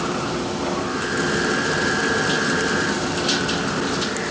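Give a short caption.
CNC lathe turning a metal shaft with a cutting insert: a steady machine hum with a whine that changes pitch in steps a few times as the cut moves along, and a few faint clicks.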